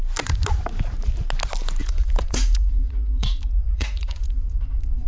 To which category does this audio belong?
Sound effects > Objects / House appliances